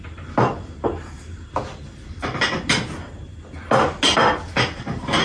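Metal knife and fork clinking and scraping against the serving tray and plates as roast lamb is carved and served. A string of short clinks, the loudest three close together about three and a half seconds in.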